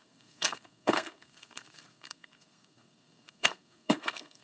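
Small clear plastic bags crinkling in a series of short bursts as bagged keychains are handled and shuffled, with a sharp click about three and a half seconds in.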